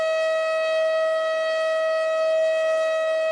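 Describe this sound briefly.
Federal Signal STH-10B outdoor warning siren sounding its steady Alert signal: one loud, unbroken tone that holds the same pitch without rising or falling.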